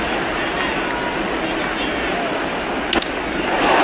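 Crack of a wooden baseball bat hitting a pitched ball, one sharp strike about three seconds in, over the steady murmur of a stadium crowd that swells just after the hit.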